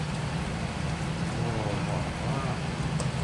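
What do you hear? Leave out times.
Goat udder deep-frying in a pot of bubbling oil: a steady sizzle with scattered light crackles over a steady low hum.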